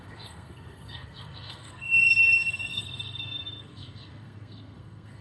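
Street traffic hum, broken about two seconds in by a loud high-pitched squeal that lasts about a second, a second higher tone trailing on briefly after it.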